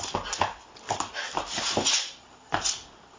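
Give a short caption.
Rough collie puppy's claws and paws clicking and scuffling on a hard wooden floor.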